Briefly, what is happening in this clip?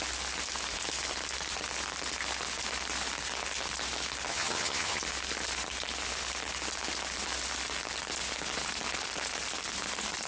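Heavy rain falling on stone steps and paving.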